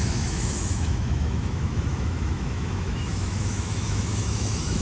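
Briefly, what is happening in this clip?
Steady low rumble of vehicle traffic.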